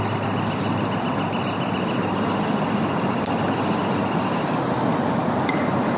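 Steady outdoor background noise with faint scattered ticks and one sharp click about three seconds in. A faint, steady high whine stops about two-thirds of the way through.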